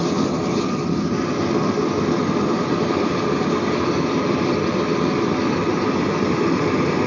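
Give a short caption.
Propane weed-burner torch burning steadily: a continuous rush of gas flame from the wand, unbroken and at an even level.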